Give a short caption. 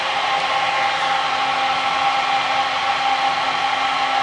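Fog machine fan running steadily: an even whir with a constant tone.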